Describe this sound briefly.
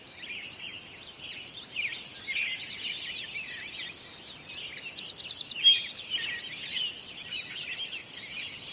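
Many small birds chirping and twittering without a break, with a few quick high trills now and then: a faint birdsong ambience.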